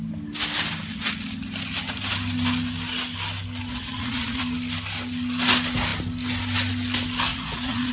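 A brown paper bag crinkling and tearing in irregular crackles as a boxer and a smaller dog tug at it, over a low steady hum.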